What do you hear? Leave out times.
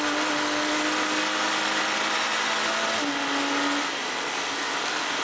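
Porsche Cayman race car's flat-six engine at high revs, heard from inside the cockpit. The engine note rises slowly through long pulls and dips a few times, over steady wind and road noise.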